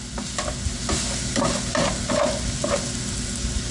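Metal spatula scraping and clinking against an aluminium sheet pan as roasted vegetables are pushed around, a handful of short scrapes and knocks, over the faint steady sizzle of chicken frying in a cast-iron grill pan.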